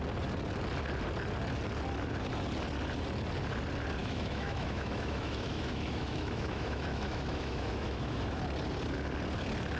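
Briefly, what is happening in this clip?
A small outrigger racing boat running flat out at steady speed: its engine drones under heavy wind buffeting on the microphone and the rush of spray off the hull.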